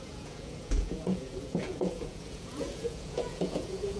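Shredded cabbage being added by hand into a wok of simmering broth: a few sharp knocks and taps against the wok from about half a second in, and a brief hiss near the end.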